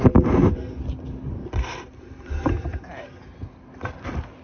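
Handling noise from a phone being moved and covered: a couple of loud knocks against the microphone just after the start, then softer bumps and rubbing.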